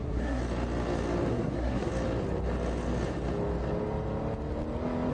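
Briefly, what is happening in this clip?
Porsche 996 GT3's 3.6-litre flat-six engine heard from inside the cabin on track, its pitch falling and rising with the throttle.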